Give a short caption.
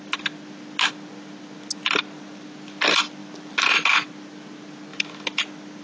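Computer mouse being scrolled and clicked: about a dozen short, faint clicks and taps at irregular spacing, some in quick pairs, over a faint steady low hum.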